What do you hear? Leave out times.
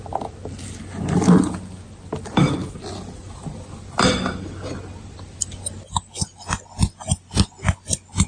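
Red silicone spatula scraping and folding thick batter in a glass bowl, with a couple of sharp knocks against the bowl.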